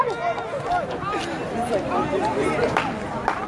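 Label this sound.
clapping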